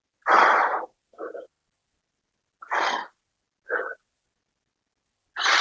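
A man breathing hard with effort during dumbbell overhead tricep extensions. Three forceful out-breaths about two and a half seconds apart, the first two each followed by a short, quick in-breath.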